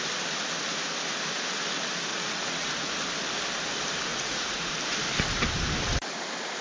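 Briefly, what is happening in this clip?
Fast mountain river rushing over rocks through whitewater rapids: a steady, full rushing-water noise.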